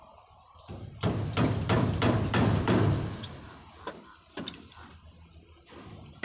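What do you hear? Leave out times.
Hammering on the rabbit pen's wooden frame.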